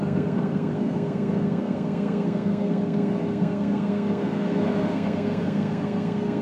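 Steady interior noise of a 185 series electric train carriage: an even rumble with a constant hum made of several steady tones.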